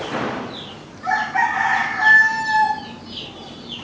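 A rooster crowing once, a loud call of about two seconds that starts about a second in and ends in a held note. It follows a brief rushing noise, and faint high chirps repeat steadily underneath.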